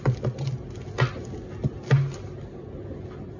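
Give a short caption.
Fizzy cola being poured from a large plastic bottle into a clear drinking bottle, a steady pour.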